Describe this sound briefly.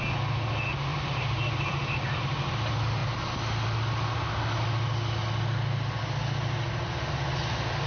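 Loaded coal hopper train rolling past, its wheels on the rails over a steady low diesel drone from the Norfolk Southern helper locomotives pushing at the rear as they draw near.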